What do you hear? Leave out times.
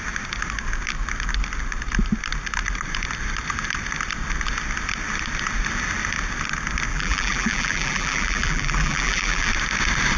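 Mountain bike rolling over a wet gravel and mud track: steady tyre noise with frequent sharp clicks and rattles from stones and the bike, over a low wind rumble on the microphone.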